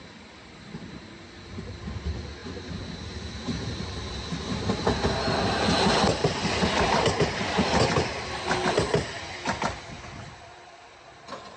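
Stadler Tango light-rail tram-train passing close by, its wheels clattering over the track with a quick run of clicks. The sound builds for several seconds, is loudest in the middle, and falls away suddenly about nine and a half seconds in.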